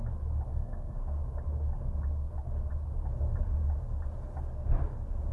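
Bus cabin at highway speed: a steady low rumble of engine and tyres, with a faint regular ticking and one thump about five seconds in.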